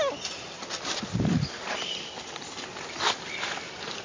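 A young macaque moving through leaf litter: a short high squeak falling steeply in pitch right at the start, then scattered rustling and light footfalls in dry leaves, with one low thump about one and a half seconds in.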